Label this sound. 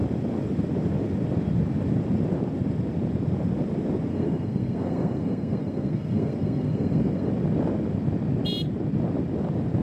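road noise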